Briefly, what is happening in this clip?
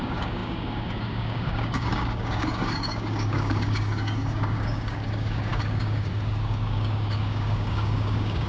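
White 4-270 four-wheel-drive tractor's Caterpillar 3208 V8 diesel running steadily under load while pulling a strip-till bar.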